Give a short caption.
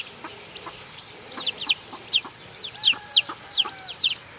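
Newly hatched chicks peeping constantly in short, quick, falling cheeps.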